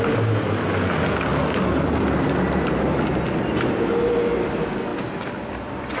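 Street traffic: a motor vehicle's engine running close by over the general hum of city traffic, its low drone dropping in pitch about half a second in, with the sound fading away near the end.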